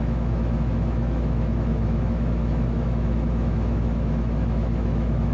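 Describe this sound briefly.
A steady low machine hum with several steady tones in it, unchanging throughout.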